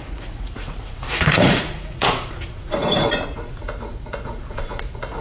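Metal carburetor parts knocking and clinking against a steel bench vise as a freed venturi and a throttle body are handled: a loud clunk about a second in, a sharp ringing clink just after, then a few lighter clinks.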